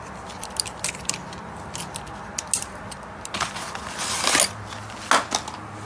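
Scattered metallic clicks and clinks of a folding bike multi-tool handled at the handlebar stem bolts, with a brief rustle around four seconds in and a sharp clack, the loudest sound, a little after five seconds.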